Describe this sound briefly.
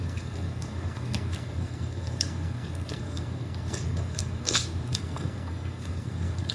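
Close-miked eating of snow and Dungeness crab: chewing and mouth smacking, with irregular sharp cracks and crunches of crab shell, over a steady low hum.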